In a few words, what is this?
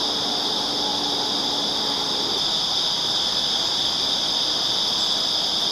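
insects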